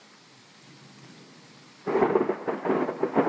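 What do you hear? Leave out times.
Steady rain hiss.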